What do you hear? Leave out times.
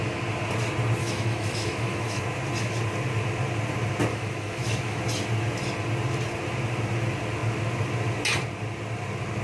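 A steady mechanical hum, like an electric fan or appliance motor running.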